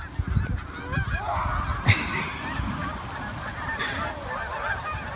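A large flock of geese honking continuously, many calls overlapping, as the birds are chased off the ground and take flight. A single sharp knock cuts in about two seconds in.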